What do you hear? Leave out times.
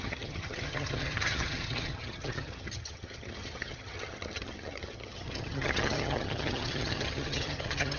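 Wind buffeting an action camera's microphone on a mountain bike riding a dirt singletrack, along with tyre noise and the rattle and clicks of the bike over the ground. The low wind rumble swells and drops back in several stretches.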